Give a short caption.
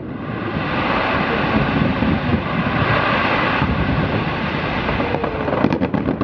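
Aerial fireworks going off.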